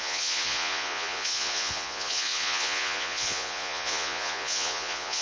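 Hockey sticks and pucks clacking on the ice and boards of an echoing ice rink: about seven sharp cracks roughly a second apart, over a steady hiss of skates on the ice.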